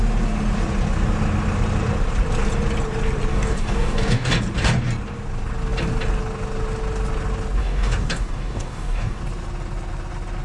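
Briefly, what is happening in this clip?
IHC 745 tractor's diesel engine running as the tractor drives along, heard from inside its cab; the engine note shifts with the revs a couple of times, and a few sharp knocks come through.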